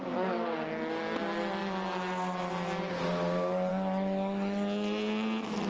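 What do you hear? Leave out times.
A Renault Clio competition car's four-cylinder engine, driven hard. It revs up and down as the car brakes and accelerates through the corners.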